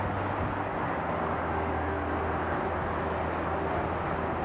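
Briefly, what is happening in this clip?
Tracked mobile crusher and excavator running: a steady low engine hum under an even mechanical noise.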